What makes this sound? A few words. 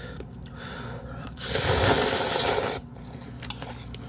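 noodle slurping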